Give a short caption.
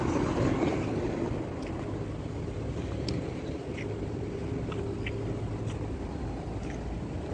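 Street traffic: cars driving past on a multi-lane road, their engines humming steadily.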